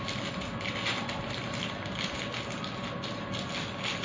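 Rapid small clicks and crackles of hands handling a wooden neem comb, with a light ratcheting quality as it is turned and fingered.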